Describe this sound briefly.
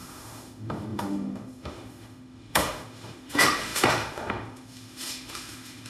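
Kitchen utensils and cabinetry being handled at a sink: scattered knocks and clatters.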